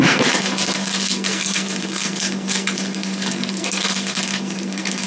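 Plastic packaging crinkling and rustling with irregular light clicks, as small Lego pieces are unwrapped and handled.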